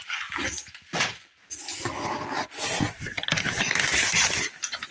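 Kraft paper bags and packing paper rustling and crinkling in a cardboard box as hands dig through the bulk food packages, with a sharp crackle about a second in.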